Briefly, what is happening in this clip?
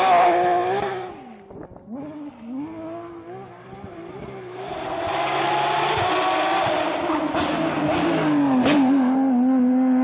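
Porsche 911 rally cars' flat-six engines at full throttle, several cars passing one after another. The engine note climbs and drops repeatedly through gear changes, swelling loud as each car goes by and falling away between them.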